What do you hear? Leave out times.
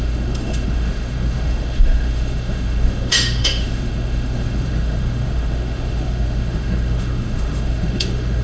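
Steady low room hum with a few scattered sharp clicks and clinks of a utensil as an avocado is eaten.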